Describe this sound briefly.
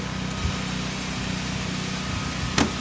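A steady low mechanical hum.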